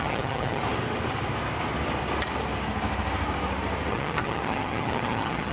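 Long-tail boat engine running steadily, with a low, fast, even pulsing.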